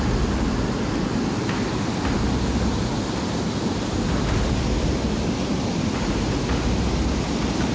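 Flash-flood torrent of muddy water rushing past, a steady loud rush.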